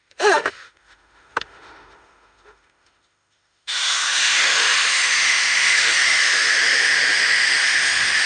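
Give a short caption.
A corded electric drill boring into wooden boards in four short bursts.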